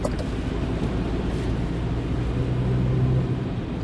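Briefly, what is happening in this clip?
Car heard from inside the cabin.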